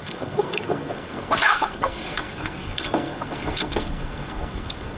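Chickens clucking, with several sharp clicks and knocks of a metal oil filter wrench being fitted around the oil filter of a Kubota tractor.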